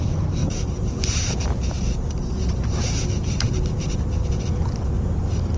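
Wind rumbling on the microphone with light water noise around the kayak, a few small rustles from handling the rod and reel, and one sharp click about three and a half seconds in.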